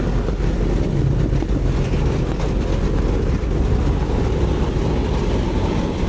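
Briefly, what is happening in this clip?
Traffic noise from a fast uphill chase behind a diesel coach: engines running hard under load over steady wind and tyre noise, the engine note shifting up and down now and then.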